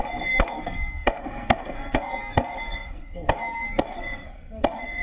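Semi-automatic pistol firing about ten quick shots in a string, mostly in pairs, with steel targets ringing after the hits.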